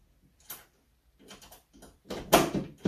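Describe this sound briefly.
A metal toilet paper holder post being seated on its wall bracket while a small flathead screwdriver turns the set screw underneath.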